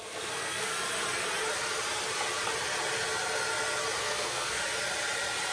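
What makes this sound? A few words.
hair dryer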